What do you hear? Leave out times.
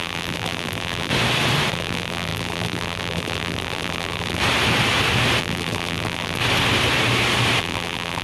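Model SBB Re 6/6 (Re 620) electric locomotive and its freight wagons rolling past on model railway track.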